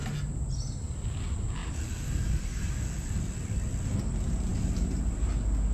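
Wind buffeting the microphone in a loud, gusty low rumble as a storm approaches, with a few faint ticks.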